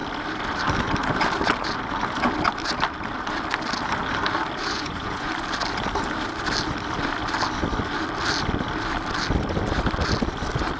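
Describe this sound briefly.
Mountain bike riding along a dirt singletrack: steady tyre noise over the leaf-covered ground and wind on the action-camera microphone, with frequent small clicks and rattles from the bike.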